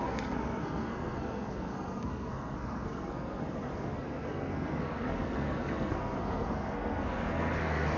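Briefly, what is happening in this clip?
Road traffic noise from an adjacent road: a steady rush of passing cars that swells several times as vehicles go by.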